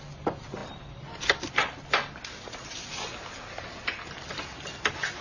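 A few sharp knocks and clicks, then a sudden loud crash right at the end.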